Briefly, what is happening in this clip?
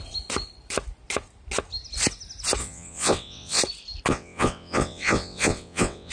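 Cleaver chopping vegetables on a wooden log-round board.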